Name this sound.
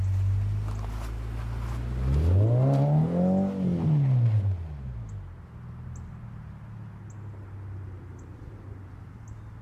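car engine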